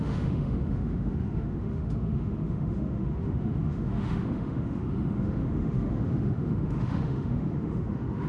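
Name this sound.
road traffic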